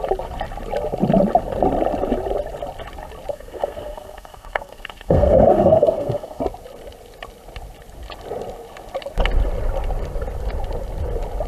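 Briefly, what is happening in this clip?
Muffled underwater water noise heard through a camera's waterproof housing: irregular sloshing and gurgling that swells and fades.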